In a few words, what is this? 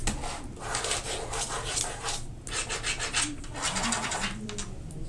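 pencil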